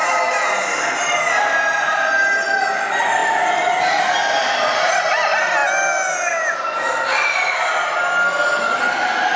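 Many chickens calling over one another: roosters crowing and hens clucking in a dense, continuous chorus of overlapping calls.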